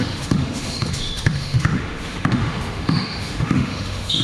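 A basketball being dribbled on a hard court, bouncing about every half second, with short high squeaks among the bounces.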